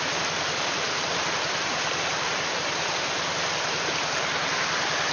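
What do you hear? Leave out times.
Steady rush of a fast river's flowing water.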